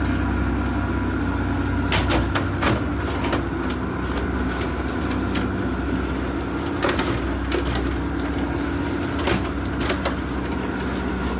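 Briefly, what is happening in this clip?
Lobster boat's engine running steadily, with scattered knocks and clatter from traps, bins and lobsters being handled on deck.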